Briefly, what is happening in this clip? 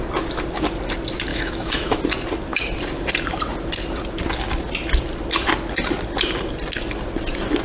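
Close-miked chewing and biting of crunchy fried chicken, with many small crisp crunches and clicks of the batter.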